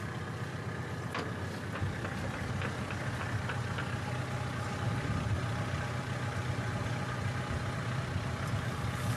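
Tractor engine idling steadily, with one sharp click about one and a half seconds in.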